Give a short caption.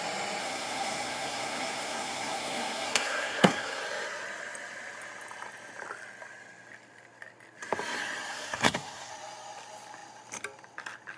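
Handheld hair dryer running steadily with a motor whine.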